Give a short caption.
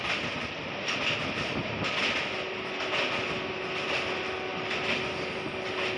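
Passenger train's coaches running across a river bridge, heard from an open sleeper-coach window: a steady loud rumble with a regular wheel clatter.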